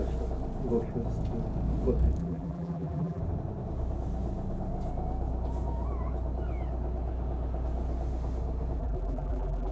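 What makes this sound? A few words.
bus engine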